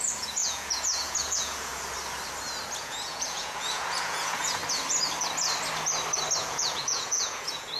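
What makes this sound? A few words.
heron chicks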